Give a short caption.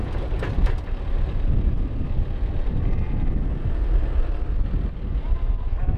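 Tractor engine running steadily while manure is piled.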